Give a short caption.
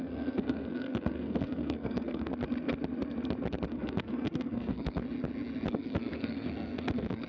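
Wind and road rumble picked up by a Garmin Virb action camera on a bicycle riding at speed. Frequent small knocks and rattles come through from bumps and cracks in the pavement.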